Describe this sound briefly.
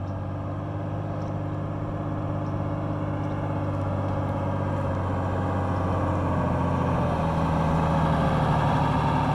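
Mercedes-Benz camper truck's diesel engine running under load as it pulls away up a steep dirt hill.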